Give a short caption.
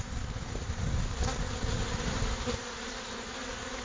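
Honeybees buzzing in flight around the hive entrances: a steady hum of many bees out on their first spring cleansing flight. A few low rumbles come in places.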